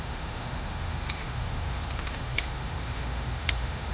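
Outdoor background with a steady, high insect chorus over a low rumble, with a few faint ticks.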